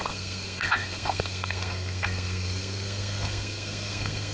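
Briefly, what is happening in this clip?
Tiller outboard motor running at a steady speed with a low, even hum, pushing a small aluminium boat through chop.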